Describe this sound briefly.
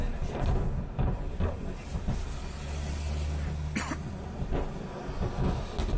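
Exploding ammunition at a burning munitions depot, heard from a distance: a run of low booms and rumbling.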